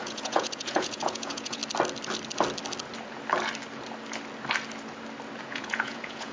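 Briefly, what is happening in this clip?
Pot of tonkotsu pork-bone broth boiling hard over a steady low hum.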